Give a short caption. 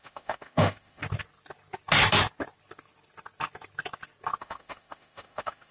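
Thick coconut-milk curry simmering in a pot, bubbling with irregular small pops and crackles.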